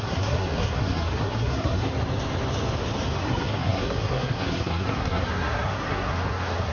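Tail end of a double-stack intermodal container train rolling past on the rails, steel wheels on track under the last well cars, over a steady low rumble that holds its level throughout.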